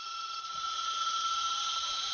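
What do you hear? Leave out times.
CNC router spindle running with a steady high-pitched whine and hiss as a 3 mm end mill carves Kauri pine.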